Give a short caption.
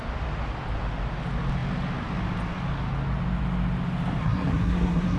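City street traffic: a steady rumble of engines and tyres as vehicles pass.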